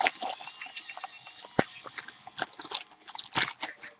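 Foil pack wrapper crinkling and tearing as it is peeled open by hand: a quiet, irregular string of crackles with one sharper snap a little under two seconds in.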